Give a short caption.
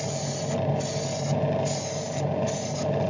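Small hand-held rotary tool running with a wire-brush wheel, scrubbing the bare diecast metal of a Matchbox part to clean off what is left after paint stripping.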